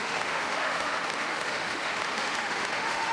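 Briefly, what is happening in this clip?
Ringside audience applauding steadily, a continuous patter of many hands clapping.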